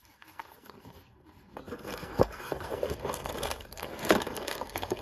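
A cardboard gift box being opened by hand and the wrapping inside handled: after a quiet start, a run of irregular crinkling and crackling begins about one and a half seconds in.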